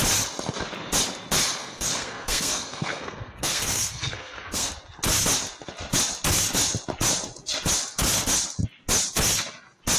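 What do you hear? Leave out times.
Rifle gunfire.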